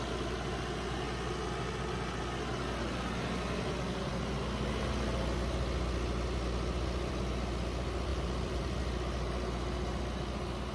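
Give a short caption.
Atlas Copco QAS 90 trailer-mounted diesel generator running steadily with an even low hum.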